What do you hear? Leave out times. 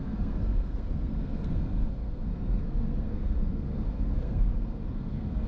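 Steady low rumble of a car driving, heard from inside the cabin: engine and tyres on a wet road.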